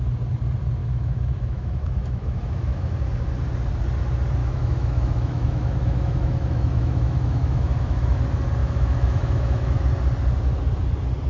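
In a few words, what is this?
truck engine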